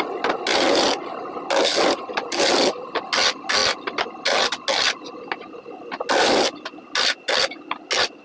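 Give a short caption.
Small wooden pieces pressed against a spinning bench disc sander, a loud grinding rasp.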